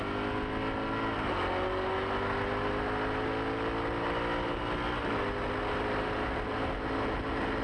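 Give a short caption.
Honda XR650R's big single-cylinder four-stroke engine pulling hard under a rider on the highway, with wind rushing over the microphone.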